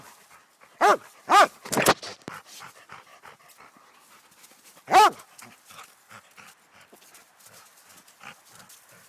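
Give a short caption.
A dog barking in short single barks, about a dozen in all.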